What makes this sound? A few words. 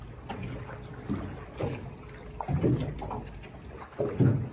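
water lapping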